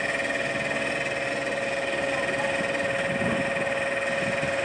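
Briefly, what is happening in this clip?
Small pump motor of a hydraulic basket wine press running with a steady hum.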